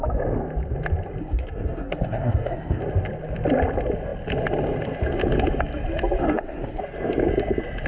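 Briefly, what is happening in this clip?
Water heard through a camera held underwater: a muffled, steady rush with swelling gurgles and many scattered sharp clicks.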